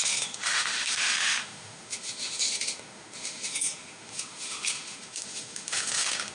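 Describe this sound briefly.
Kitchen handling sounds: scattered light clinks and knocks of dishes and utensils.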